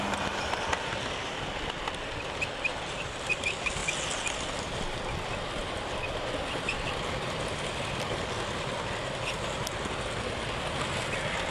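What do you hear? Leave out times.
Model diesel train running along its track: a steady whirring rumble with scattered light clicks from the wheels and rail joints.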